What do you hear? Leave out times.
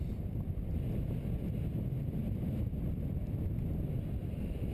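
Airflow buffeting the camera microphone during a paraglider flight: a steady, heavy low rush of wind.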